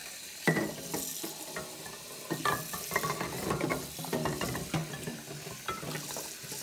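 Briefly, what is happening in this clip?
Kitchen tap running into a stainless steel sink filling with soapy water.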